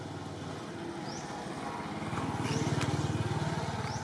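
A motor vehicle engine passes in the distance, growing louder to a peak about three seconds in and then fading. Over it, a bird repeats a short, high, rising chirp about every second and a half.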